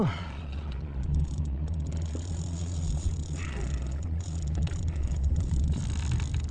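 Spinning reel's drag buzzing and clicking as a hooked fish pulls line off under a hard-bent rod, over a steady low rumble of wind and water. A short falling whine comes near the start.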